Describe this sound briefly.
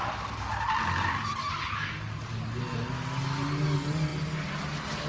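Several Fun Cup race cars taking a tight corner, their engines overlapping and rising and falling in pitch as they brake and accelerate out.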